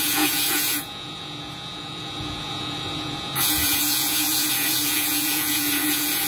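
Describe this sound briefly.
Small bead-making spindle motor running with a steady whine, while a hand-held bit grinds into a sapphire bead in its chuck with a loud hiss.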